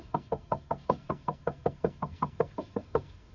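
Rapid, insistent knocking on a front door, about twenty knocks at roughly five a second, stopping shortly before the end.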